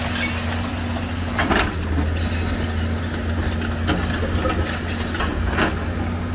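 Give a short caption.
Hyundai crawler excavator's diesel engine running steadily under load, with irregular knocks and crashes of concrete and brick rubble as the building is broken down.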